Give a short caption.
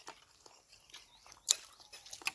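Close-up eating sounds of people eating grilled fish, chicken and rice with their hands: steady chewing with many short lip smacks and crunches.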